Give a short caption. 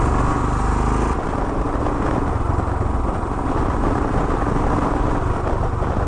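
Royal Enfield Himalayan's single-cylinder engine running steadily while riding, heard from the rider's seat.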